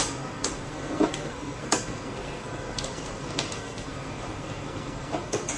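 Plastic CPU cover of a Necta Krea Touch coffee vending machine being unclipped and worked loose by hand: a series of short, sharp clicks and knocks at irregular intervals, the loudest about one and a half seconds in.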